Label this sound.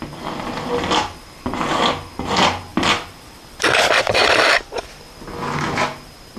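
rubbing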